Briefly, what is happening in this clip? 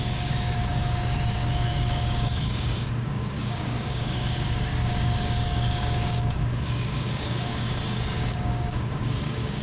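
Airbrush spraying paint: a steady hiss of air and paint that cuts out briefly several times as the trigger is let off, over a continuous low hum and a thin whistling tone that comes and goes.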